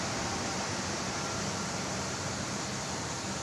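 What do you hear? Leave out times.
Rice milling unit machinery running steadily: a continuous loud rushing noise with a faint low hum underneath.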